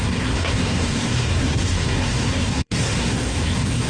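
Potato cubes deep-frying in a pan of hot oil: a steady bubbling sizzle, with one light tap under a second in and a brief dropout near the three-second mark.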